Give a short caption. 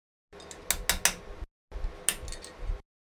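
Metal parts of a steel slide-bolt lock clicking and knocking against each other in a bench vise, in short chunks with sudden silences between them.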